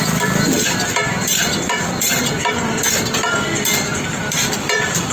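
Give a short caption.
Metal spatula scraping and clinking irregularly against a large flat griddle (tawa) as a heap of fried rice is stirred and tossed, over a steady background hiss.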